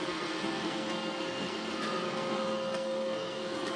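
CNC oscillating knife cutting machine running: a steady whine over a machine hum, with faint ticks about once a second.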